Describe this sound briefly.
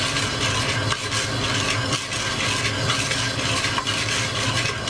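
Coffee beans being stirred and tossed in a clay pot during home roasting: a steady, dense rattle and scrape of many hard beans against the pot.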